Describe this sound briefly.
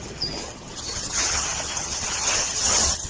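Small birds chirping in short, high calls a few times.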